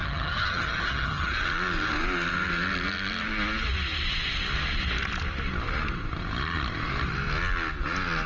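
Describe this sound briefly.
450-class motocross bike engine under race load, its pitch rising and falling again and again as the rider revs through the gears and backs off for corners. Steady wind rush lies beneath it.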